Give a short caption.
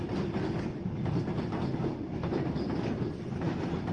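Open-top BOXNHL freight wagons rolling past, their steel wheels clacking over rail joints in an uneven rhythm over a steady rumble.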